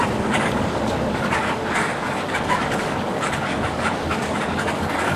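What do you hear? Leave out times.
Steady cabin noise inside a moving Mercedes-Benz 1521 intercity bus: engine and road noise with many small, constant rattles and clicks from the bus interior.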